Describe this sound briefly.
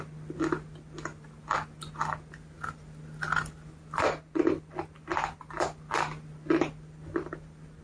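Close-up biting and chewing of crunchy white sticks dipped in chocolate sauce.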